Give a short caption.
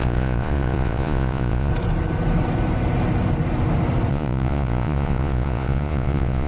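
Mack R-Series truck's diesel engine droning steadily at cruising speed, heard from inside the cab.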